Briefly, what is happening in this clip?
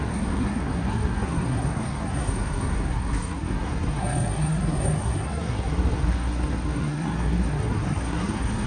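Steady city street traffic: cars and buses passing, a continuous low rumble of engines and tyres.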